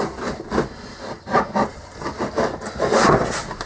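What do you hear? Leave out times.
Wooden sand-casting flask knocked about and set down in a plastic tub of moulding sand.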